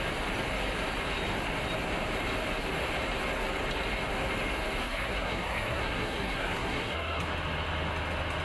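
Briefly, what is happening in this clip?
Continuous loud noise of heavy tunnelling machinery: a roadheader's spinning cutting head grinding into rock, with tunnel vehicles running.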